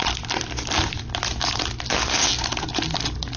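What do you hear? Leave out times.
Foil trading-card pack wrapper crinkling and tearing as it is ripped open by gloved hands, in many irregular crackles.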